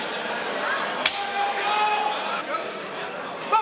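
Voices and calls from a seated crowd in a large hall, with a sharp crack about a second in and another just before the end.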